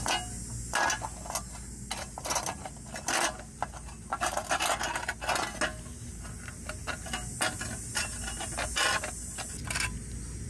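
Adjustable wrench turning an M6x1 tap back and forth in a rusted bolt thread on an old exhaust heat shield, chasing the corroded thread: irregular metallic clicks and short scrapes, with a few sharper clinks.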